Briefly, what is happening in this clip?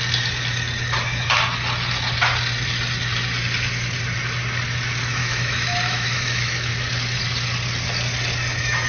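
Small electric motors of battery-powered toy Thomas engines running along plastic toy track with a steady hum and rattle.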